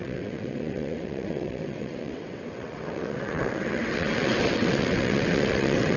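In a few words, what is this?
wind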